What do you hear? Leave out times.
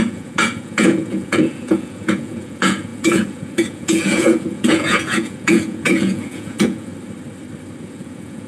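Metal spatula knocking and scraping against a metal cooking pan as food is stirred.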